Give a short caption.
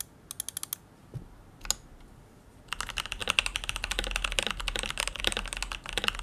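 Keystrokes on a Keychron K6 mechanical keyboard fitted with SP-Star Purple switches lubed with 205g0, with stock stabilizers lubed and tuned. A few separate keystrokes come first.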